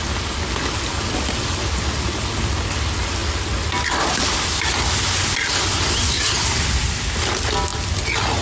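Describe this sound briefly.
Pork liver and pork sizzling in a wok while a spatula stirs them.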